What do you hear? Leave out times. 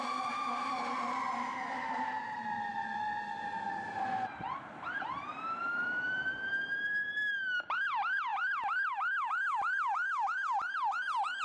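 Emergency vehicle sirens: a slow wail rising and falling.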